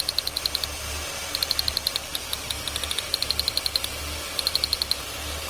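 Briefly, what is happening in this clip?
Ford Taurus 3.0L V6 idling while an incandescent test light is held against an ignition coil tower.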